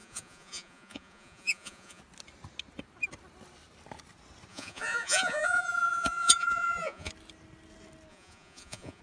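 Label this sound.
rooster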